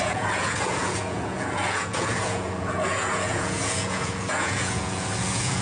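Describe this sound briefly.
A large batch of noodle-and-vegetable samosa filling being stirred, with a metal spatula scraping and rubbing in irregular strokes against a big pan, over a steady low hum.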